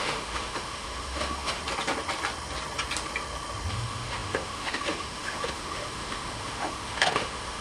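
A dog foraging with its nose at the floor: irregular small clicks and crunches, with the loudest one about six and a half seconds in, over a faint steady hum.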